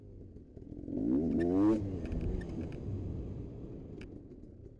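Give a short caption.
Motocross bike's engine revving hard and backing off again and again as it is ridden round a dirt track, heard from the rider's helmet. Several rising pulls.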